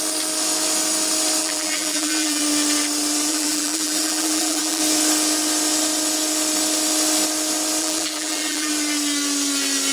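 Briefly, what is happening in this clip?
Small brushed universal motor running flat out as it is overdriven to burn it out: a steady whine over a hiss, with the brushes sparking on a shorted commutator.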